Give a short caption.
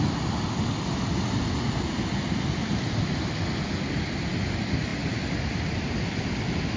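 Mountain river water rushing over rocks and small rapids: a steady, unbroken noise of running water.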